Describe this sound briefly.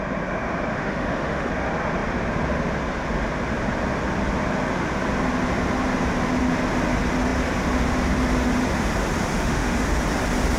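Metro train approaching out of the tunnel and running into the station along the platform, its rumble growing steadily louder.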